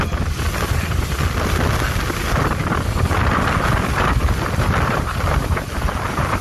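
Small motorboat under way: a low, steady engine sound under wind on the microphone, with water rushing and splashing against the hull in surges, loudest about three and a half seconds in.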